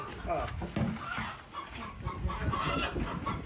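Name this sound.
cow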